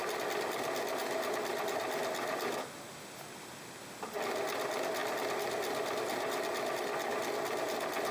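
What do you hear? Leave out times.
Electric domestic sewing machine running steadily, stitching a straight seam through two layers of cotton fabric with a quick even needle rhythm.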